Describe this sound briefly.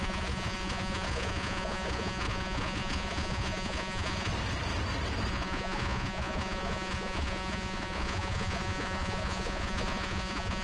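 WAG-9 electric locomotive's horn sounding several short blasts.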